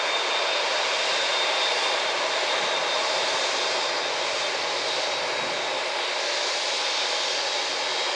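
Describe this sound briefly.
Airbus A380-861's Engine Alliance GP7200 turbofans running at low power as the airliner taxis.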